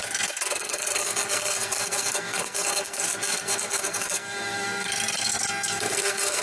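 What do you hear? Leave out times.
Stick-welding arc crackling and hissing as the electrode burns.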